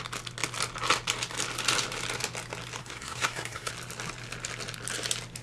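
Plastic wrapping, likely shrink-wrap, crinkling and crackling as it is handled, in irregular bursts of small crackles.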